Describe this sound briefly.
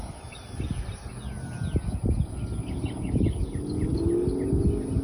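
Outdoor ambience: wind buffeting the microphone.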